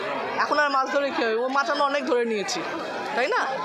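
Speech: a woman talking into press microphones, with other voices chattering around her.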